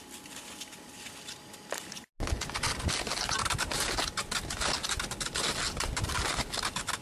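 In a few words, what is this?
footsteps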